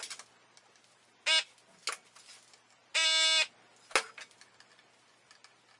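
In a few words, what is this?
desoldering gun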